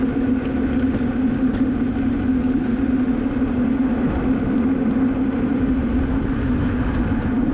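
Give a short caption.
Electric unicycle riding steadily on asphalt: a constant hum from its hub motor, with rolling tyre noise and wind rumbling on the microphone.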